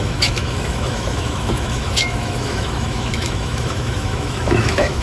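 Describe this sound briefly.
Buderus Logamax GB142 condensing boiler running with its burner lit, a steady low hum. Scattered light clicks and taps come from hands working at the sheet-metal casing.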